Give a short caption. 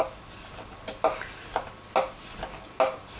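Large kitchen knife chopping a bar of chocolate on a wooden cutting board: about nine sharp, irregular knocks of the blade hitting the board.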